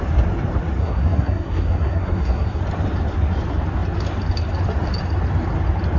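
A steady low rumble with an even hiss over it, and a few faint high chirps about two and a half and about four and a half seconds in.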